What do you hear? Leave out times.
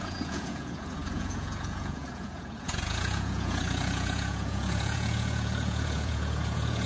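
Swaraj 855 FE tractor's three-cylinder diesel engine running steadily under load while it pulls a rotavator through wet paddy mud.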